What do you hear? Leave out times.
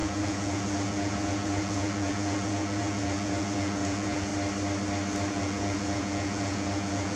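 Steady machine hum, several fixed tones over an even hiss, unchanging throughout.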